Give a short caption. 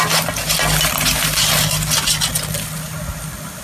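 Fry basket of french fries being lifted out of hot frying oil: the oil sizzling and dripping back into the pot, the metal basket knocking against the pot a few times.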